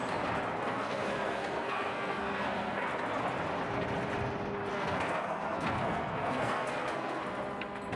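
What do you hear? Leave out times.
A hydraulic concrete crusher on a demolition excavator chewing into a reinforced concrete slab: crunching and cracking concrete and scraping rebar over the steady running of the machine's engine and hydraulics.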